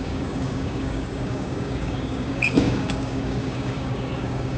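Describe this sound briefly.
Steady mechanical hum of a supermarket's background, as from refrigeration and ventilation.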